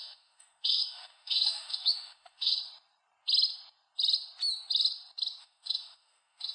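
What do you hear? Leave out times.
Eurasian tree sparrows chirping in a busy flock, many short chirps overlapping.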